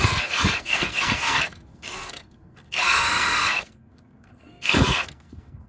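Cordless impact wrench hammering on a bolt at the front of the engine by the timing belt, loosening it. It runs in four bursts: a long run of about two seconds, a short blip, about a second more, then another short blip.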